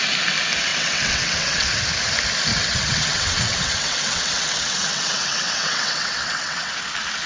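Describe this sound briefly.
Fountain jet spraying and splashing into its pool.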